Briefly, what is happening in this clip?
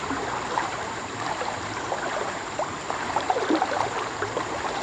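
Running water.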